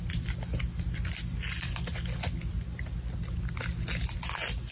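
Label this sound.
press-on nails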